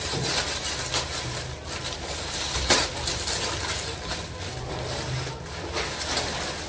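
Thin plastic carrier bags rustling and crinkling as takeout items are pulled out of them, with a sharper crackle about two and a half seconds in.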